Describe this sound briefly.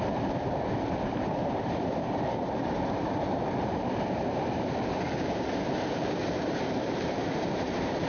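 Freight train of railway tank wagons rolling past close by: steady noise of steel wheels running on the rails.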